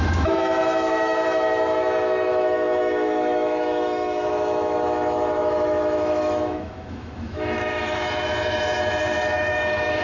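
Multi-chime air horn of a Norfolk Southern AC44 freight locomotive blowing a long, steady chord of several tones. A short break about six and a half seconds in, then a second long blast.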